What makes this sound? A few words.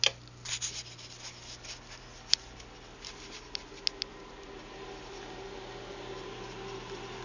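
exhaust fan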